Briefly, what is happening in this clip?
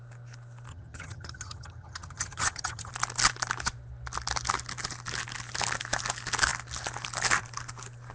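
Wrapper of a 2013 Panini Contenders Football trading-card pack being torn open and crinkled by hand.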